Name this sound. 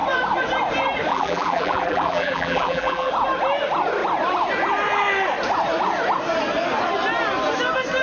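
siren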